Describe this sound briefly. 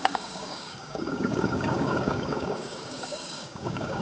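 Scuba regulator breathing heard underwater: a short hiss on each inhale.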